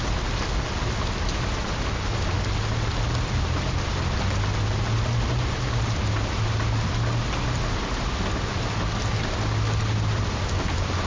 Paulding Ave, Northvale, NJ, USA - Late Morning Rainstorm
A much-needed rainstorm, as captured from a covered bench right outside the front door. There was a severe drought at the time of this recording, with hot summer weather and almost no rain throughout the duration of my approximately 15-day stay.
[Tascam Dr-100mkiii uni mics]